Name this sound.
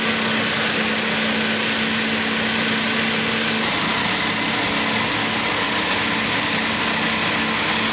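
flail mower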